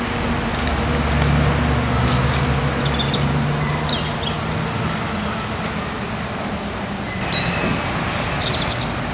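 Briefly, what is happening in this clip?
Outdoor ambience.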